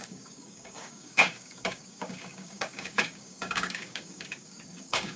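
Steady high-pitched insect drone over a range field, with scattered short clicks and knocks, the loudest about one and a half seconds in.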